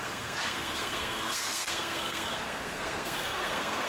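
Steady vehicle and street noise, with two short bursts of noise about a second and one and a half seconds in.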